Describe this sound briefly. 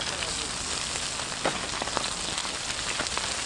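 Pork offal sizzling on a hot grill: a steady hiss with scattered pops.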